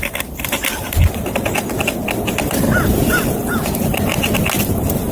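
Fox squirrel gnawing and chewing on a packaged food bar: a quick, irregular run of crisp clicks and small crinkles, with a soft thump about a second in. Three faint short bird chirps come around two and a half to three and a half seconds in.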